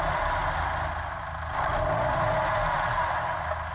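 Mahindra Thar SUV's engine running with a low, steady rumble that shifts slightly about two seconds in.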